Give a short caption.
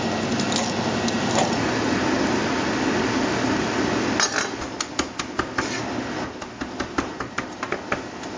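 Steady kitchen noise with light clinks.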